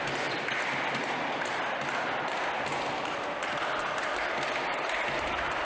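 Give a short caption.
Steady background noise of an indoor volleyball hall between rallies, with faint distant voices.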